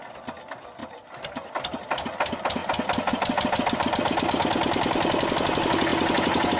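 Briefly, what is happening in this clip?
Single-cylinder stationary diesel engine being started: slow, spaced strokes die away.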